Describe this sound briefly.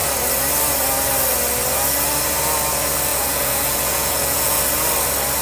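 Chainsaw running and cutting into a tree trunk, its pitch wavering up and down as it bites, over the steady drone of a bucket truck's engine.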